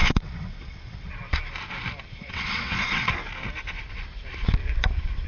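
Scattered sharp clicks and knocks over a low steady rumble, most of them in the last two seconds.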